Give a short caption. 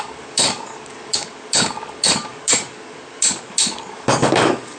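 Open-end wrench clinking against the bolts and ring gear of a Suzuki Samurai differential carrier as the carrier's cover bolts are worked loose: a run of sharp metal clinks and clanks.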